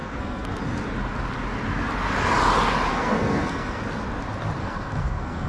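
A car driving past on the street, its tyre and engine noise swelling to a peak about two and a half seconds in and fading away, over a steady low traffic rumble.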